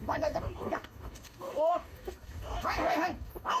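Several women's voices shouting and crying out during a scuffle, in short bursts whose pitch slides up and down.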